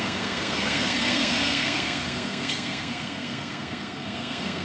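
Steady outdoor street background noise: a low hum of road traffic with no single event standing out.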